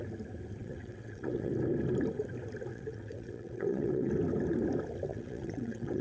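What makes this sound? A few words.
air bubbles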